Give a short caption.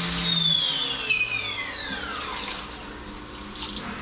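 CNC vertical mill finishing a cut.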